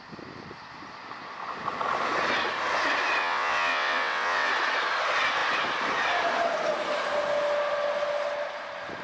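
SNCF passenger train of Corail reversible coaches and a BB 7410 electric locomotive passing at speed close by: rushing wheel-on-rail and air noise builds about one and a half seconds in, with a whine that falls in pitch as it goes by, and drops off sharply near the end as the train pulls away.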